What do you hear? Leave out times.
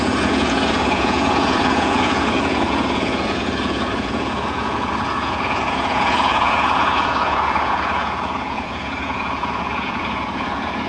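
Class 47 and Class 33 diesel locomotives with Sulzer engines working hard under load as they haul a train away, a loud, steady engine rumble.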